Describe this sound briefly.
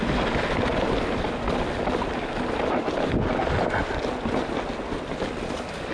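Mountain bike riding over rough trail: steady tyre rumble with many knocks and rattles from the bike, and wind on the microphone.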